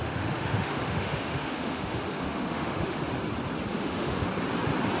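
Small waves breaking and washing up on a sandy beach, a steady rush of surf, with wind buffeting the microphone in low rumbles.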